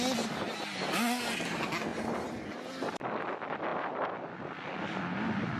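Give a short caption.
A pack of motocross dirt bikes racing, many engines revving up and down over one another.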